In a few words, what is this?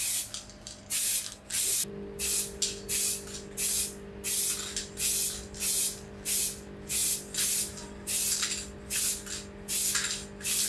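spray can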